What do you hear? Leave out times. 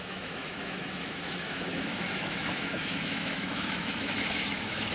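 GRU-20 diesel-electric locomotive sounding its multi-note horn.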